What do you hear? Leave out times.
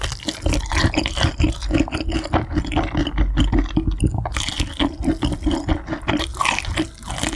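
Close-miked biting and chewing of sauce-glazed fried chicken.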